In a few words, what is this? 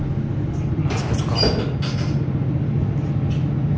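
machinery hum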